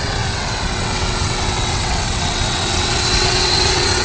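Walkera Lama 3 coaxial RC helicopter in flight: a steady whine from its electric motors and twin rotors that rises slightly in pitch near the end, over a low rumble.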